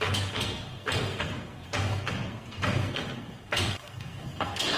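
Hydraulic floor jack being pumped by its long handle, a sharp knock with each stroke, about one stroke a second, six in all, as it raises the rear of the car.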